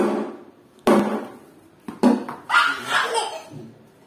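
A child's yellow plastic cricket bat and ball knocking on a hard floor: three sharp knocks about a second apart, each with a short room echo. After them comes a brief voice.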